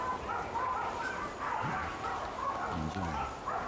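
Hunting dogs yelping and barking repeatedly, many short high calls overlapping one another.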